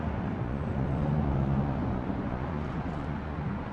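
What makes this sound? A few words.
jet airliner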